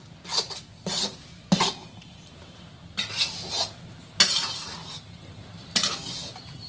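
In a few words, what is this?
spatula scraping pan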